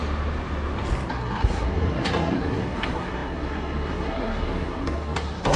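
Royal Enfield Himalayan BS6 with a low steady rumble and a run of sharp knocks about once a second, then one louder clunk near the end: the rear shock absorber knocking, a fault that feels like something is going to break.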